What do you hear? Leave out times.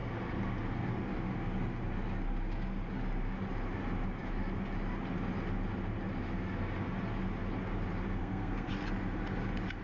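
JCB Fastrac 8310 tractor's six-cylinder diesel engine running steadily under way on the road, heard from inside the cab along with tyre and road noise.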